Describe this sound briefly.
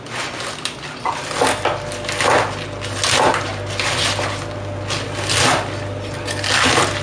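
Large sorrel leaves rustling as a handful is gathered from the pile.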